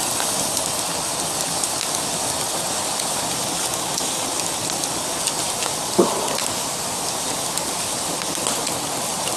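Wood campfire crackling: scattered sharp pops, a few in quick succession near the end, over a steady faint hiss.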